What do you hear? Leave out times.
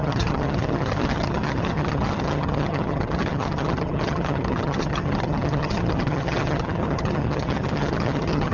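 Wind rushing over the action camera's microphone as a mountain bike rolls down a rough dirt and gravel track, with the bike's constant rattle and clatter over stones and ruts.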